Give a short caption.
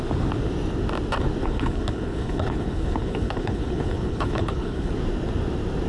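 Wind buffeting the microphone over the steady rush of sea surf, with a few light clicks scattered through it.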